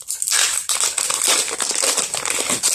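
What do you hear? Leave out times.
Foil wrapper of a Pokémon TCG booster pack crinkling as it is torn open and handled.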